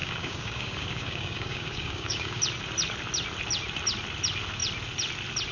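A bird calling a rapid series of short, high, falling notes, about three a second, starting a little over two seconds in, over a steady background hiss.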